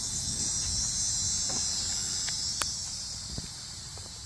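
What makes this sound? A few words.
insects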